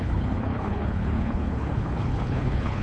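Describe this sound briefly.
Busy city street traffic: a steady rumble of engines, with several short horn toots and the voices of passers-by.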